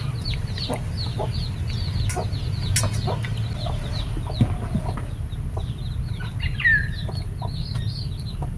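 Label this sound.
chicken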